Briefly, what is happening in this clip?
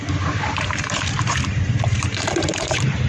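Hands squishing and crumbling soft red dirt in a basin of muddy water: irregular wet squelches and splashes.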